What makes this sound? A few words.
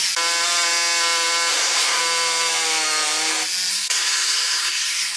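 power drill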